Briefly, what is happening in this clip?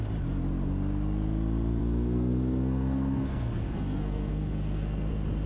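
Motorcycle engine accelerating through the gears.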